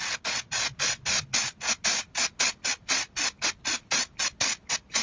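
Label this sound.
spray can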